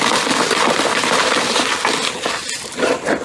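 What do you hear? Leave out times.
Blocks of glitter-coated gym chalk crushed and crumbled by hand, with dry crunching and crackling and loose chalk powder rustling between the fingers. The sound comes in irregular bursts of crisp snaps.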